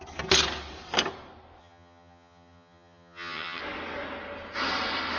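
Two sharp knocks as a steel ruler is handled on a wooden work surface, then a steady scratching from about three seconds in as the ruler and a pen scrape over the wood while a layout line is drawn.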